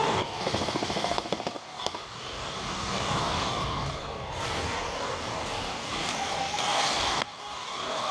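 Airsoft gun firing a rapid full-auto burst lasting about a second, then a steady din of noise for several seconds, with a sudden dip near the end.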